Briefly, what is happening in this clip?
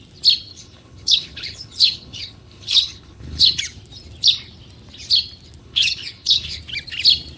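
Eurasian tree sparrows chirping.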